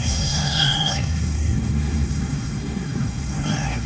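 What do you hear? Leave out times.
A cat meowing.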